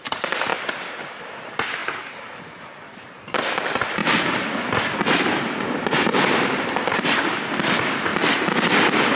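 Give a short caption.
Fireworks display: a few separate bangs and crackles.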